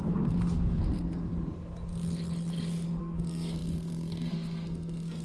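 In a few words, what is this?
boat motor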